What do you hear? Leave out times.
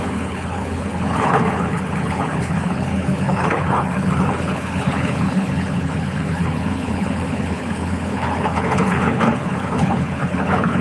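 Heavy diesel engines running steadily, from loaded tipper trucks pulling away along a haul road.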